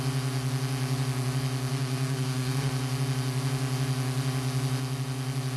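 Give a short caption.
Hexacopter drone's electric motors and propellers humming steadily, heard from on board.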